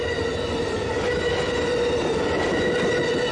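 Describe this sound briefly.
Amtrak Capitol Limited locomotive horn sounding the grade-crossing signal: long, long, short, long.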